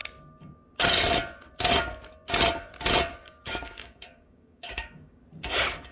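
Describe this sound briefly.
A dozen or so irregular metal clinks and taps, several with a short ringing tail, as a homemade valve spring compressor is worked against a valve spring and retainer on a BMW M54 cylinder head during valve reassembly.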